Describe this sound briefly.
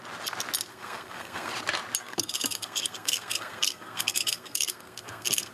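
Locking pliers being handled and clamped onto a plastic battery tray and lead-acid battery: irregular metallic clicks, rattles and scrapes with plastic knocks.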